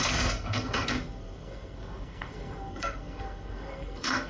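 Toy fishing line and its magnet lure dropped onto the floor: a sharp knock and about a second of clatter, then a few scattered light clicks, one near the end.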